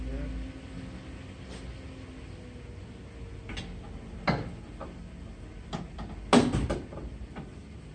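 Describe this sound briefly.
Several sharp metal clunks and knocks as a new front CV axle is handled and its splined outer end worked into the wheel hub.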